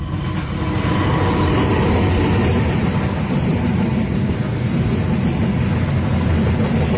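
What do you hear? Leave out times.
Passenger train hauled by a diesel locomotive passing close by.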